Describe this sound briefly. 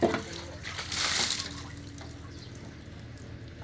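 Water splashing and dripping in repeated bursts, about four, as a bunch of long green leaves is dunked in and lifted out of a large clay water jar to rinse them, with a few sharp knocks in between.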